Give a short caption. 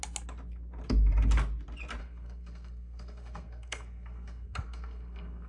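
A door being opened by hand.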